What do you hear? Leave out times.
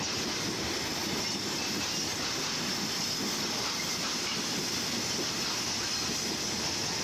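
Freight train wagons rolling past close by: a steady rumble of steel wheels on rail, with a continuous high wheel squeal over it.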